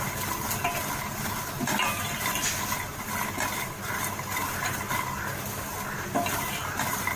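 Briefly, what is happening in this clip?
A spatula stirring makhana (fox nuts) as they fry in ghee in a steel pot.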